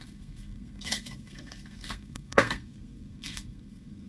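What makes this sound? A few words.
bicycle tyre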